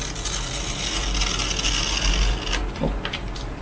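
A small pen-style cutter slitting along the sealed edge of a plastic film sleeve: a steady scratchy rasp of blade on plastic that grows louder in the middle, followed by a couple of light ticks near the end.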